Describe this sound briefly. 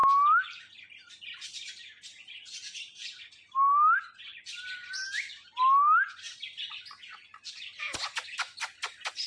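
Indian ringneck parakeets calling.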